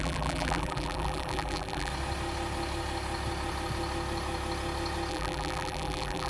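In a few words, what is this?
diesel engine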